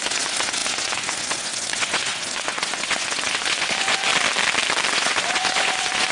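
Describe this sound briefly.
Hundreds of bottle rockets going off in rapid succession from a homemade gate launcher: a dense, unbroken mass of hissing launches and small pops. It grows steadily louder and thicker as more of the fuse catches.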